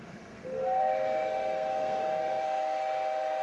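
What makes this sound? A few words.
train whistle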